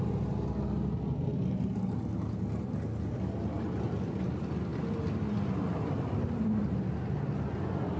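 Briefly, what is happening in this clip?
Traffic of cars cruising slowly past: several engines running together at low speed, their pitch drifting up and down as the cars go by.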